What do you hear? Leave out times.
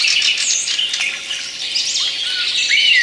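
Chorus of many small songbirds chirping and singing at once, with quick high notes and short trills overlapping throughout.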